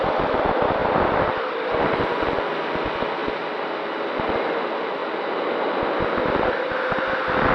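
Brushless motors and propellers of a modded MJX Bugs 3 quadcopter running under heavy wind buffeting, heard from the camera on the drone during a rapid spiral descent. The rush swells louder about half a second in and again near the end.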